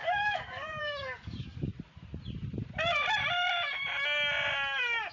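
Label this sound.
rooster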